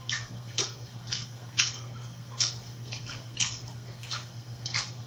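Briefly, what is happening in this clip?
Close mouth sounds of chewing food.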